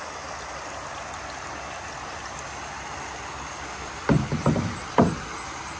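Steady wind noise, then a quick cluster of three or four loud knocks from a wooden canoe paddle being set down against the canoe, a little past halfway through.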